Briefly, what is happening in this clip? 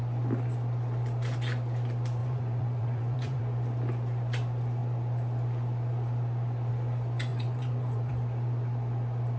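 Close-up eating sounds of someone chewing corn on the cob.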